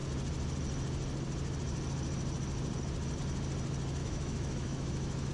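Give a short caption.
Helicopter in cruise flight heard from inside the cabin: a steady engine and rotor drone with a strong low hum and a thin high whine above it.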